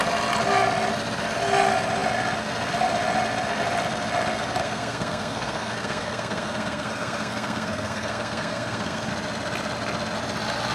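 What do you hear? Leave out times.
CNC milling machine running, its spindle and small end mill cutting a pocket in a metal plate.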